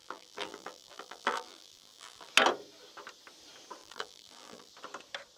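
Irregular light knocks and clunks, the loudest about two and a half seconds in: someone climbing a stepladder and handling a wooden rafter board.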